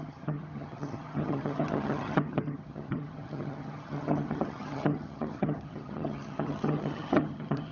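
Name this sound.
fireworks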